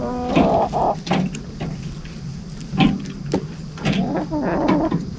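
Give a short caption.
A backyard chicken flock clucking in several runs of low, wavering calls, with short clicks in between.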